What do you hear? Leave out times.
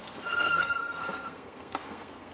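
Electric bike rolling along a rough dirt trail: steady tyre and wind noise with frequent knocks and rattles over bumps.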